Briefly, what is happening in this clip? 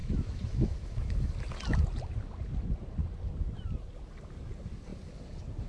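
Wind buffeting the microphone over water washing among broken sea-ice pans in a light swell, with a few faint short knocks and squeaks.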